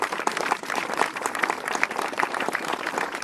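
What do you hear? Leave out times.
Audience applauding: many people clapping hands at once in a dense, steady patter.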